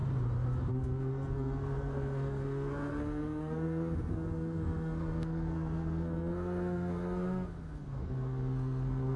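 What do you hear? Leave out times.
Mazda RX-7's two-rotor rotary engine heard from inside the race car at high revs, its pitch slowly climbing.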